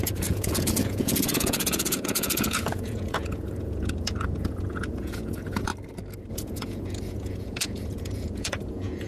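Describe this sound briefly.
A small hand ratchet with a Torx bit undoing the screws on an aluminium BMW vacuum pump cover, with rattling clicks and metal scraping for most of the time.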